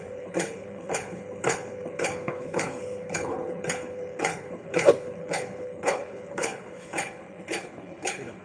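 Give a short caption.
Electric dough divider running.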